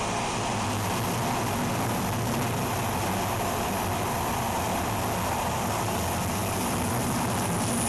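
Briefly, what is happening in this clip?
Train running on the rails, heard from inside the locomotive cab.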